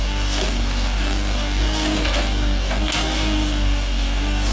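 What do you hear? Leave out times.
JCB Sitemaster backhoe loader's diesel engine working under load as the backhoe digs.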